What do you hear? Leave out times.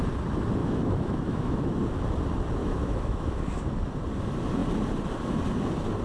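Motorcycle on the move: steady wind rush buffeting the action camera's microphone over the KTM Duke's engine running at cruising speed.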